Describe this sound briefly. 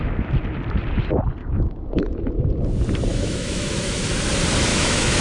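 Wind buffeting an action-camera microphone during a bicycle ride, a steady low rumble.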